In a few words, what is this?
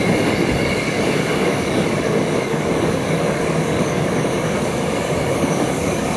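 jet engine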